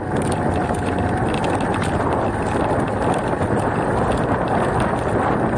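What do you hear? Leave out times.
Beta Alp trail motorcycle's single-cylinder four-stroke engine running as it rides along a gravel track, with the tyres crunching over loose stones and wind buffeting the microphone.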